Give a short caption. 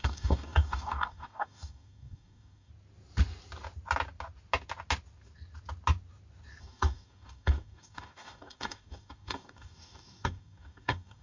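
Hands handling a cardboard product box on a wooden table: scattered taps, knocks and scrapes throughout.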